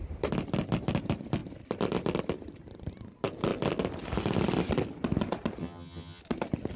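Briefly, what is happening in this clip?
Many consumer fireworks going off at once: a continuous, irregular run of bangs, pops and crackling from aerial bursts.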